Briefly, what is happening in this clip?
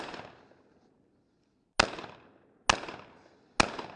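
A 12-gauge side-by-side double-barrel shotgun firing birdshot.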